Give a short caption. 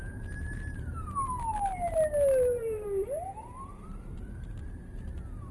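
Police car siren wailing.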